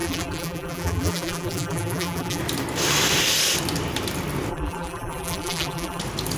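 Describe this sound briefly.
Kitchen tap running steadily into a stainless steel sink, the stream splashing over a small plastic dishwasher inlet filter held under it to rinse out dirt.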